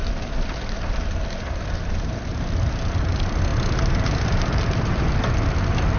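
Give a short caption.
Steady wind and tyre noise of a recumbent trike rolling along a paved trail, with low wind rumble on the microphone.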